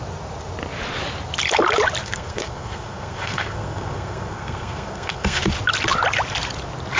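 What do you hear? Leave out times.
Water sloshing and splashing in short irregular bursts, with drips, as pieces of rabbit meat are rinsed by hand in cold water.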